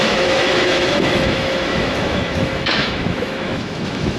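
Steady mechanical hum of the ferry Santoña's engines and ventilation heard inside the ship, with a sharp clack about two and a half seconds in, after which the hum eases.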